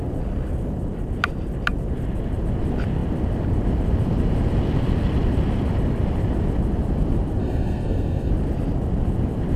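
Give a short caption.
Steady, loud wind buffeting the microphone of a selfie-stick camera as the paraglider flies, a low rushing noise without pauses.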